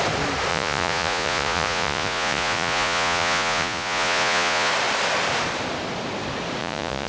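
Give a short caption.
Steady rush of a river and its waterfalls, mixed with wind on the microphone.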